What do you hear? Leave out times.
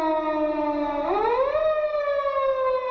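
Japanese police car siren wailing.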